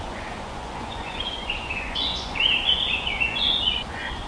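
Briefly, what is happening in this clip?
A bird singing two bursts of quick, jumbled high notes.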